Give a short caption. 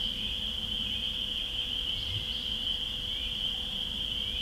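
Steady, high-pitched evening chorus of calling animals, with a few faint bird chirps over it.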